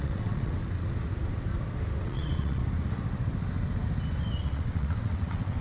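Street traffic: a steady din of motorbike and car engines.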